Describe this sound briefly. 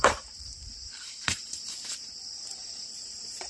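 A rock striking wood as a hand hammer, knocking the parts of a wooden ox plough together.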